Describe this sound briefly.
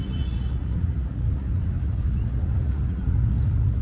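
Outdoor ambience dominated by a steady low rumble.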